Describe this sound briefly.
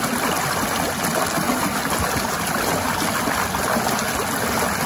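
Small, shallow stream running steadily, its water splashing down a short cascade over stones into a pool.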